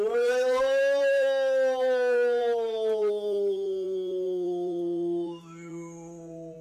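A man's voice holding one long, wordless sung tone. It rises slightly at the start, then slides slowly lower for about seven seconds, turns quieter for the last couple of seconds, and cuts off.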